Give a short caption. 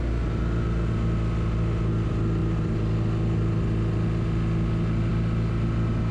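BMW R nineT's boxer twin engine running on the move, heard from the rider's seat.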